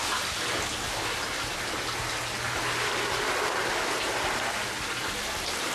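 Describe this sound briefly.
Steady rushing hiss of steam and water around tofu-making vats.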